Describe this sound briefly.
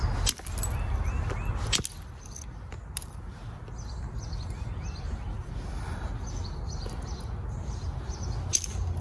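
Copper-tipped billet striking the edge of a red jasper biface: a few single sharp taps.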